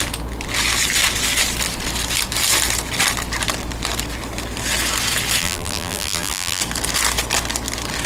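Plastic trading-card pack wrappers crinkling and tearing as football card packs are opened and handled, with many small crackles and a louder, longer crinkle near the end that stops suddenly.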